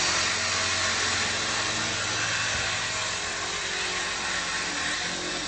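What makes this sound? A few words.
power tool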